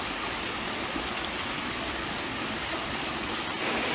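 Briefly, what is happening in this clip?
Steady rush of a rocky forest stream.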